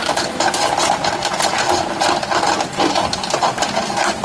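An electrical wire being handled and pushed along the plastic wiring loom and into a hole in a car's trunk lid: a run of irregular small clicks and rustles, with a sharper click a little after four seconds.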